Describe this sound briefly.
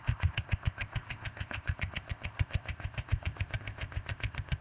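Single-cylinder diesel engine of a two-wheel walking tractor running steadily under load while it pulls a plough through rice-field mud, a fast, even chugging beat that holds the same speed throughout.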